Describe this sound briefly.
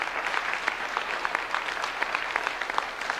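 Audience applauding.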